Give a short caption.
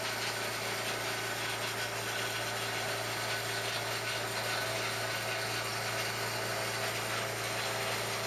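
Electric drill motor running steadily at constant speed.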